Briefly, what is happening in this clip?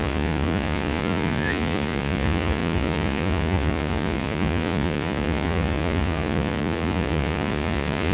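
Steady rushing of flowing water from the hot-spring pool and its surroundings, with a couple of faint short chirps.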